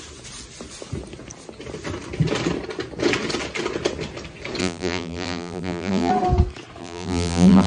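Goats eating loose mineral from a plastic feeder: quick, irregular clicks and crunches as they lick and chew the granules.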